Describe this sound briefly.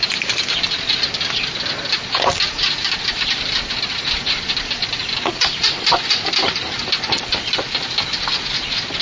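Night ambience of a steady, high-pitched chirring.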